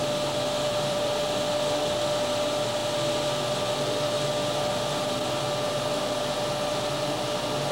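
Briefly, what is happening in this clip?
Steady fan-like whir with a constant high whine inside the cab of an EMD GF6C electric locomotive moving slowly.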